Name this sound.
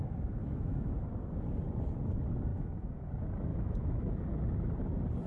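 rumble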